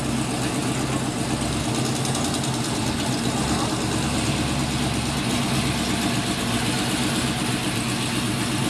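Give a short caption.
Custom Chevrolet Chevelle's engine idling with a steady low rumble as the car rolls slowly.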